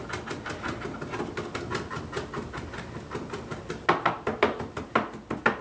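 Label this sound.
knife chopping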